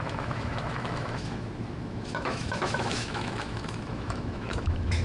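Seafood kalguksu boiling in a metal pan, a steady hiss of bubbling broth, with a metal utensil clinking against the pan several times about two and a half to three seconds in. Near the end the noodles and broth are poured from the pan into a bowl, with a few more knocks and clinks.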